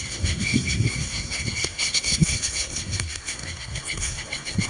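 Rapid, evenly repeated high chirping from wildlife, several chirps a second, over irregular low rumbling gusts of wind on the microphone.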